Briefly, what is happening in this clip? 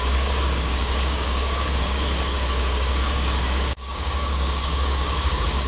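Motorcycle engine idling steadily.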